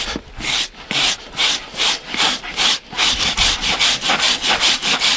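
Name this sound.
hoof brush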